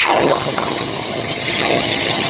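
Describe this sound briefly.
Chopped tomatoes and vegetables being stirred in hot oil in a kazan: three wet, sloshing stirring strokes, each a swish falling in pitch, over a steady hiss of frying.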